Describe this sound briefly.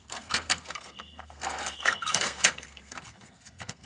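Plastic clicks, knocks and rattles of the HP ink tank 5820 printer's door assembly being worked loose and pulled free by hand.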